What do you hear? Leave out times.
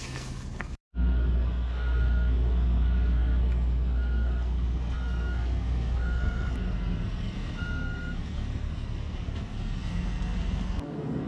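Heavy road-building machinery running with a strong, steady low diesel rumble.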